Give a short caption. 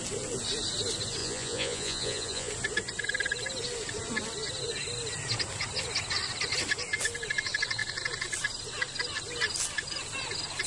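Wild bush ambience: birds calling in a quick repeating series of short arched notes, with insects chirping rapidly over them.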